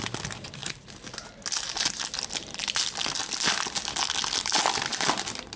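Foil wrapper of a Panini Adrenalyn XL trading-card packet being torn open and crinkled by hand: light rustling at first, then a dense crackle from about one and a half seconds in that dies away near the end.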